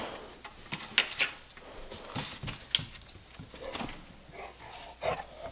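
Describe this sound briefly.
A pet moving around close by on a tiled floor: short breathy noises with scattered light taps and clicks.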